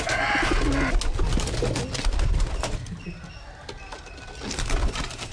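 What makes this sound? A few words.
pigeon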